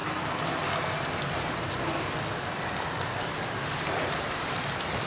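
Potato-and-spinach pakoras in gram-flour batter deep-frying in hot oil: a steady sizzle with fine crackles, growing a little louder about half a second in as more battered pieces go into the oil.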